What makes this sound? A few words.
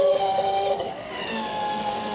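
electric motor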